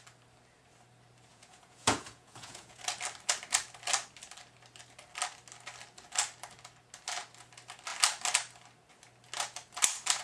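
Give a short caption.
Type A 3x3 speedcube being turned fast in a timed solve: rapid runs of plastic clicks and clacks from the layers turning, in bursts with short pauses between them.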